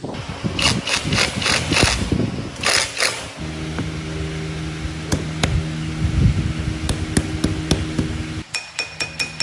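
Sharp, ringing metal clinks and taps as the steel gears and fittings of an old rolling planer are handled and fitted, over a steady low hum. Near the end comes a quick run of about eight ringing metallic clicks as a wrench works the nut on a gear shaft.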